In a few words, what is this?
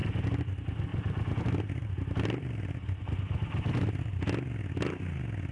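motorcycle exhaust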